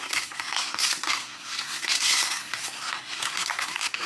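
A flour bag being pulled open by hand, crinkling and tearing in irregular rustles, with a sharp louder rip near the end.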